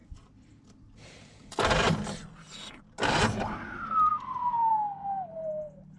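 Starter cranking the 1948 Diamond T's flathead six in two short, loud bursts about a second and a half apart, without the engine firing. A whine falling steadily in pitch over about two seconds follows.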